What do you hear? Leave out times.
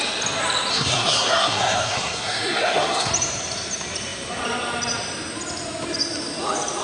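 Basketball game in a reverberant gym: the ball dribbling on the hardwood court, sneakers squeaking in short high chirps, and players calling out indistinctly.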